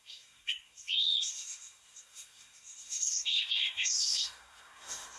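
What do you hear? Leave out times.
European goldfinch chirping and twittering in short, high calls that come in scattered bursts.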